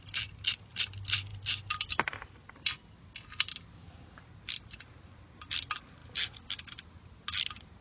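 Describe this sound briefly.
Socket ratchet clicking as it is worked back and forth on the nuts of a car alternator's rear cover. The clicks come in short irregular runs.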